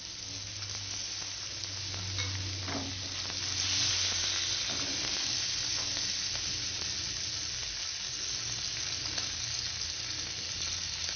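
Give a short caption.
Pieces of snakehead (shol) fish sizzling as they shallow-fry in oil in a nonstick pan, the hiss swelling louder at times. A wooden spatula scrapes and taps the pan as the pieces are turned over.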